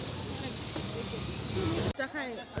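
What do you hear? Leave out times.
Chatter of a busy open-air market.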